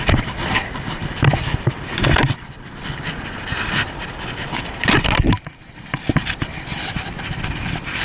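Handling noise from a body-worn camera: sharp knocks and scrapes as it rubs against clothing and gear, at irregular moments, over a steady haze of wind on the microphone.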